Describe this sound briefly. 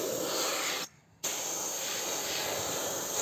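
Gravity-feed compressed-air paint spray gun hissing in long bursts as paint is sprayed onto axle parts, cutting off abruptly several times.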